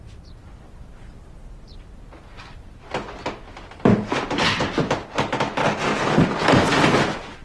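Rustling and crackling of cardboard and cabbage leaves with several dull thumps, as a box of napa cabbage is shifted and handled, loudest from about four seconds in until it stops shortly before the end.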